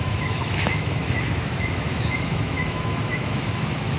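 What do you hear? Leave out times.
Steady low outdoor background noise.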